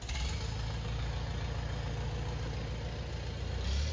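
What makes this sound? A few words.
tractor engine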